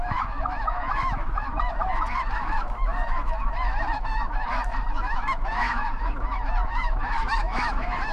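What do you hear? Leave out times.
A large flock of snow geese calling overhead: a dense, continuous chorus of overlapping honks.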